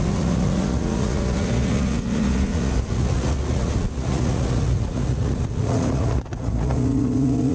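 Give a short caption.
Mazda Miata race car's naturally aspirated high-compression 2.0-litre four-cylinder with individual throttles, heard from inside the cabin, pulling hard on track with its pitch climbing through the revs.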